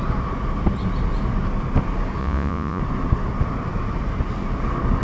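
Steady running noise of a moving vehicle: engine and road rumble with a constant hum, and light knocks about a half and one and a half seconds in.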